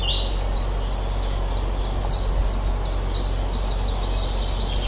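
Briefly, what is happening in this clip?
Several songbirds singing.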